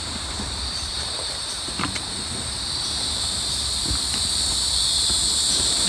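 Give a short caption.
Loud, steady high-pitched drone of a forest insect chorus, with faint scattered clicks of footfalls on the trail.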